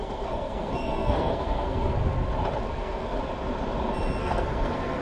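Electric scooter running at about 20 mph on asphalt: a steady motor whine over tyre noise and wind rumble on the microphone. Two short high-pitched tones come about three seconds apart.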